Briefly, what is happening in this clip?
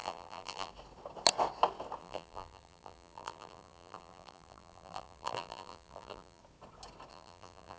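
Irregular plastic clicks and knocks as cable plugs are fitted into the ports on the back of an HP 22-inch LCD monitor and the monitor is handled.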